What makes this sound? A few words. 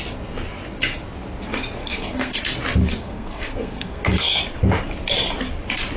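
fork on plate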